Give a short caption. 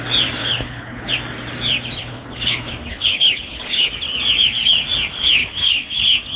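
Flock of purple martins calling overhead.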